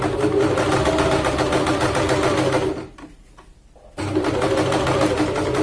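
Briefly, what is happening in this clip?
Electric sewing machine stitching through fabric in two runs at a steady fast speed.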